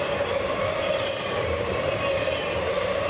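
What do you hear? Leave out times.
Loaded double-stack intermodal well cars of a long freight train rolling past close by: steady rumble and clatter of steel wheels on the rails, with a steady high ringing tone and many short wheel squeals sliding in pitch.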